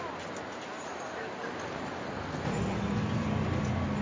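Bystanders' voices talking in the background, then from about two and a half seconds a louder low, steady drone joins in and becomes the loudest sound.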